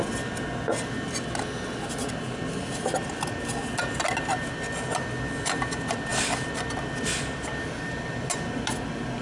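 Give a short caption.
Light metallic clicks and clinks at irregular intervals as a clutch friction plate is turned and seated by hand in a Rivera Primo clutch basket, its tabs tapping against the basket slots while their fit is checked. A steady low hum runs underneath.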